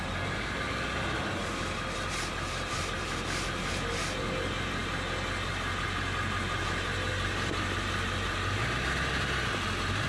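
Cat 268B skid steer loader's diesel engine running steadily, rising in pitch as it revs up near the end, then the sound cuts off suddenly.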